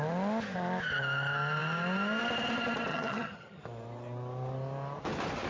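Tuned Volkswagen Golf Mk1 engine revving twice, the second rev climbing and held for about two seconds with a high steady squeal over it. After a cut about halfway, a car engine runs steadily at low revs, then a burst of rushing noise comes near the end.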